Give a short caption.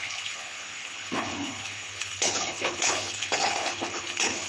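Sliced onions frying in hot mustard oil in a steel kadhai, a steady sizzle, while a steel spoon stirs them, scraping and clinking against the pan.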